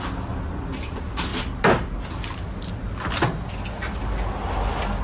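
Scattered metal clinks and knocks from hand tools and parts being handled, one sharp knock about one and a half seconds in standing out, over a low steady room hum.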